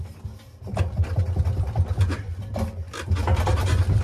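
Drum of a Vestel-made washing machine being spun and shaken by hand, rumbling and clattering in bursts with sharp knocks. The rattle comes from a loose concrete counterweight, a common fault on Vestel-made machines.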